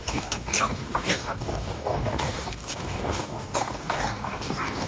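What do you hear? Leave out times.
A group of French bulldogs and bulldog puppies milling close around, giving short, scattered dog sounds.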